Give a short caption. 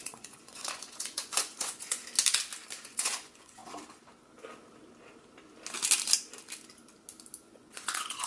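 Crispy bánh xèo (Vietnamese rice-flour crepes) crackling and crunching as fingers break and crumple them, a sign of how crisp they are fried. The crunches come in repeated bursts.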